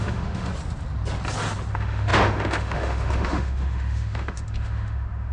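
Scattered rustling, scuffing and clicks from handling a black plastic tarp RV skirt and stepping on gravel, over a steady low hum.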